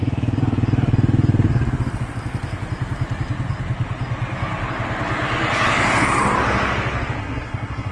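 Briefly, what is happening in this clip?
A motorcycle passing on the road.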